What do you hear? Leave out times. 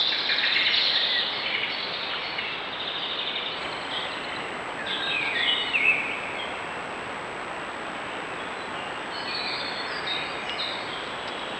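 Small songbirds singing in the woods.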